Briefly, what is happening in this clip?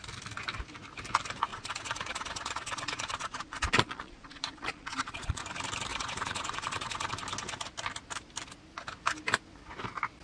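Light clicks and taps of small plastic and metal parts being handled while a plastic RC crawler transmission case is put together.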